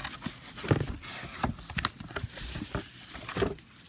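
Handling noise from a package being opened: irregular bumps, knocks and rustles close to the microphone, the loudest knocks about a second in and again near the end.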